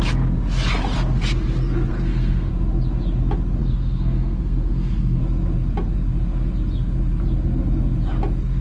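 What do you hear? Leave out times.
Brazing torch flame burning with a steady low rumble while a copper refrigerant pipe is brazed onto an air-conditioner compressor.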